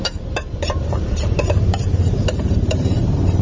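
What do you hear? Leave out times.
Metal spoon clinking and scraping as it spreads a macaroni topping over a pizza base.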